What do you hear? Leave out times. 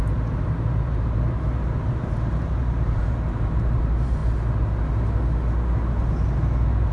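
Steady low rumble of a moving car heard from inside the cabin: engine and tyre road noise while cruising.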